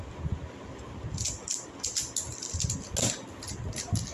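Two plastic 3x3 puzzle cubes being turned quickly by hand during a speed solve: an irregular clatter of sharp clicks as the layers snap round.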